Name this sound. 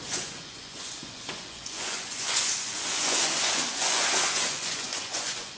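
sheet dragging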